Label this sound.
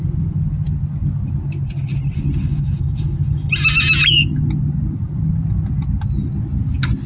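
car engine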